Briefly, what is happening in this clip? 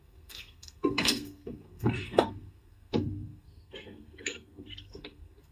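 Metal clicks and knocks of a lathe chuck key turning in the chuck and the bored metal bushing being taken out of the jaws: a string of separate light taps and clinks, with no motor running.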